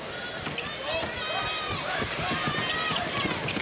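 Basketball shoes squeaking in many short high-pitched chirps on a hardwood court as players run, with a ball bouncing, over arena crowd noise.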